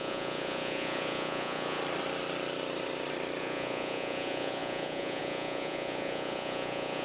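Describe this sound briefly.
Gasoline-powered Craftsman pressure washer running steadily at full throttle, its small engine and pump drone mixed with the loud hiss of the high-pressure water jet spraying against a steel snow plow.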